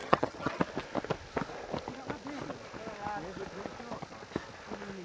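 Fell runners' feet hitting a dry, stony hill path in quick, irregular scuffs and knocks as they run past, with spectators' voices faintly in the background.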